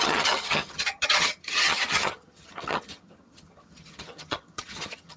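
Rough scraping and knocking of objects being shifted by hand for about three seconds, then a few faint scattered clicks.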